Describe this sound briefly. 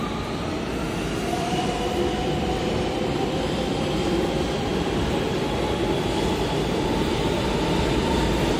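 New York City subway M train accelerating out of the station past the platform.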